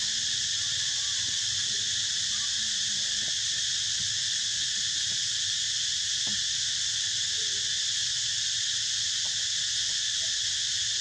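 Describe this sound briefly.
A steady insect chorus: a continuous high, unbroken buzzing drone with no change in level.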